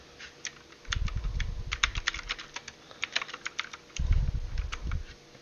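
Typing on a computer keyboard: quiet rapid keystrokes in two short runs, one about a second in and another about four seconds in, with a low thud under each run.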